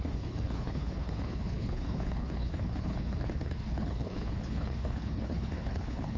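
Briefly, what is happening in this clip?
Dodge pickup's 24-valve Cummins inline-six turbo diesel running steadily as it tows a dump trailer along a gravel track, a constant low drone mixed with tyre and road noise.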